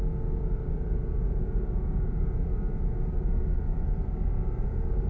Le Port, Le Havre, France - The enormous lock
The François Premier bridge is an enormous lock. The moving part weights 3300 tons. Here during the recording, a gigantic boat is passing by, the lock is open. It's the Grande Anversa from Grimaldi Lines, which weights 38.000 tons.